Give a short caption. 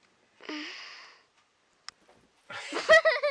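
Stifled human laughter: two short breathy snorts through the nose.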